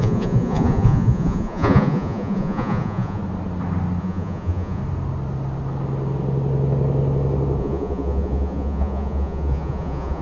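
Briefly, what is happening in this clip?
Low rumble of vehicles passing on the bridge.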